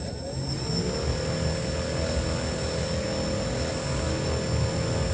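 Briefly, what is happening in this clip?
Small electric RC motor driving an air propeller.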